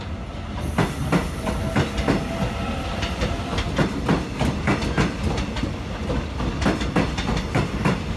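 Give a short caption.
Seoul Subway Line 1 electric train running, heard from on board: a steady low rumble with wheels clacking irregularly over rail joints.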